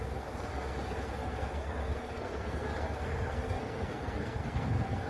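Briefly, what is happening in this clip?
Engine of the vehicle being driven, running steadily with road and wind noise.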